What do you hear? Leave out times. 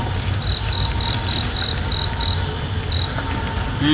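Insects buzzing steadily at a high pitch.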